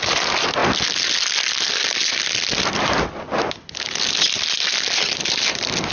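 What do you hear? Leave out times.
Foil trading-card pack wrappers crinkling and tearing as packs are ripped open by hand: a dense, steady, crackling rustle.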